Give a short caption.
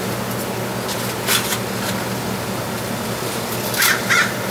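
Mousepad packaging tube being handled and opened.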